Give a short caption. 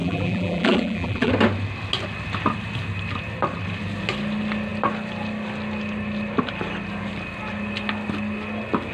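Chicken and vegetables sizzling in a metal wok, with annatto water in the pan, while a spatula stirs, scraping and clicking against the wok in irregular clusters. A steady low hum runs underneath.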